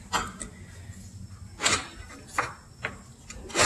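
A handful of faint, short scrapes and rubs of a rubber hydraulic hose being worked up through a metal tube on a John Deere 922 combine header.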